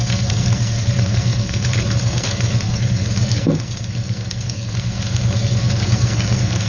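Steady low hum of a washing machine running, with faint sizzling of rice frying in a pot and one brief knock about three and a half seconds in.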